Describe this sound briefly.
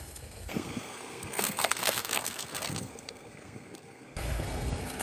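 A car tyre rolling over plastic cups and balls of water-gel beads: cracking plastic and squishing, crunching beads in several short takes. A car engine idles steadily under the later takes.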